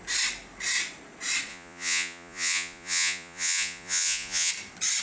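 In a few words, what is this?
hill myna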